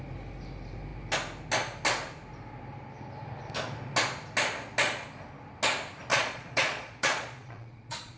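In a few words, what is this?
knocking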